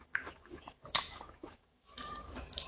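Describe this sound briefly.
Close-miked bites into a juicy watermelon slice and chewing.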